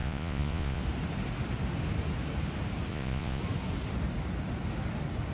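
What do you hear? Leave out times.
Ocean surf breaking on a sandy beach: a steady wash of noise, with wind buffeting the microphone in a low rumble.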